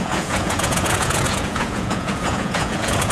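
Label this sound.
diesel locomotive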